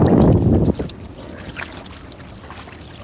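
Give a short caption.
Sea water lapping and sloshing against shoreline rocks.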